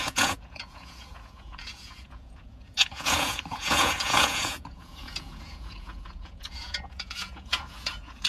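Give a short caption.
Slurping of noodles and soup in several long bursts, with short clicks of chopsticks against a metal pot in between.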